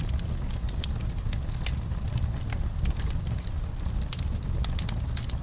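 Log fire crackling in a fireplace: irregular sharp pops and snaps, several a second, over a steady low rumble.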